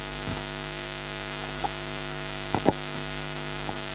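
Steady electrical mains hum from the microphone and sound system. A few brief faint sounds break through it, the strongest a pair close together just before three seconds in.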